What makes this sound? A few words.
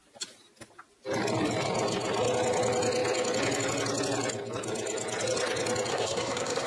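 sewing machine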